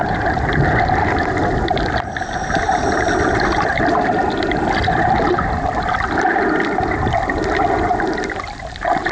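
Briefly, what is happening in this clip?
Underwater sound picked up by a submerged camera: a steady, muffled rush and gurgle of water, with a few brief higher-pitched sounds scattered through it.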